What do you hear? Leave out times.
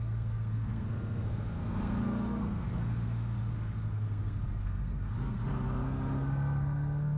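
Ford Escort Mk1 engine heard from inside the cabin, pulling on the road with the revs rising and falling again and again.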